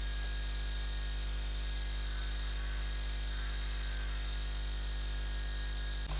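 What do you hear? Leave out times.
Steady high drone of forest insects over a low rumble.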